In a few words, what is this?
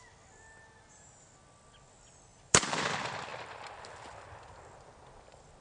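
shotgun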